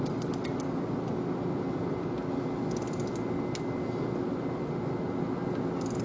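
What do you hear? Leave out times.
Hand ratchet wrench clicking in short runs as the injector camshaft gear bolt is run down on a Cummins ISX CM870 engine, over a steady background hum.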